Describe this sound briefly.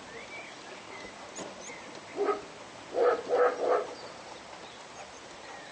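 Four short animal calls, possibly dog barks.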